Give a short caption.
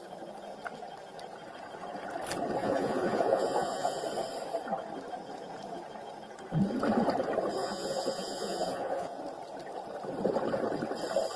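Underwater sound of a scuba diver breathing through a regulator.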